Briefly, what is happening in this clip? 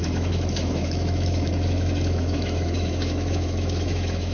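Yamaha SX190 jet boat engine idling steadily on a garden-hose cooling supply on its trailer, a constant low hum, with water splashing out of the jet pump outlet onto the pavement. The engine is being run to warm the oil before its first 10-hour oil change.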